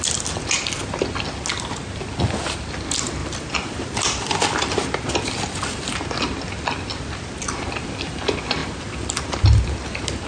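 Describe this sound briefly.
A person biting and chewing a bacon cheeseburger close to the microphone, with short crackling clicks scattered throughout.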